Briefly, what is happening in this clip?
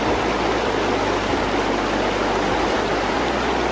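Shallow river rushing over rocks in riffles and rapids, a steady even rush of water.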